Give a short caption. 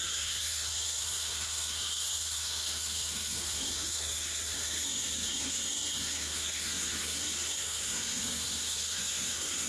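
Corded electric polisher with a foam pad running steadily while buffing a plastic car headlight lens, its motor humming evenly.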